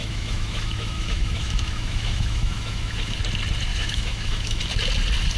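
Water splashing and sloshing as a seine net is hauled in alongside a boat, growing busier over the last couple of seconds as the trapped horse mackerel churn at the surface. A steady low hum from the boat's engine runs underneath.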